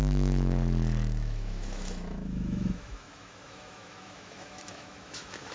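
Bass test sweep falling toward 20 Hz, played loud through two Rockford Fosgate P3 15-inch subwoofers inside a Ford Explorer, a low tone with a stack of overtones gliding down together. The sweep stops about three seconds in, leaving a faint low rumble and a few sharp clicks near the end.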